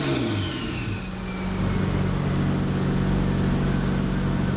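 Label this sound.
car engine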